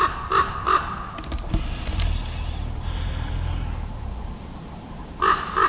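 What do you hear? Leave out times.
Corvid cawing.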